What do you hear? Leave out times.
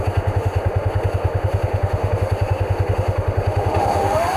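An engine idling steadily.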